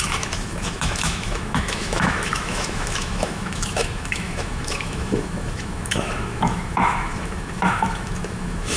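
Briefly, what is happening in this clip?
A person chewing sushi close to the microphone: soft wet mouth smacks and clicks at an irregular pace.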